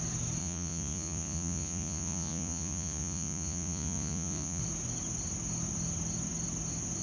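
Crickets chirring steadily in a high-pitched chorus, with a pulsed chirp repeating evenly a few times a second, over a steady low hum.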